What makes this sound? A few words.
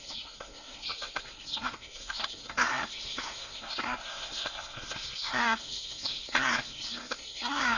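duckling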